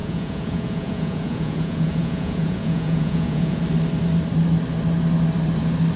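Airbus A350's Rolls-Royce Trent XWB jet engines running: a steady low hum over a broad rushing noise, growing slightly louder toward the end.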